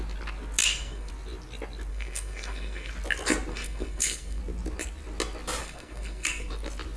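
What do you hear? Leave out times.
Close-up mukbang eating sounds: irregular sharp mouth smacks and chewing as fufu with ogbono and okra soup and chicken are eaten by hand.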